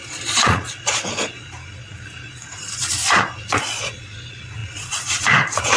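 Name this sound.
knife chopping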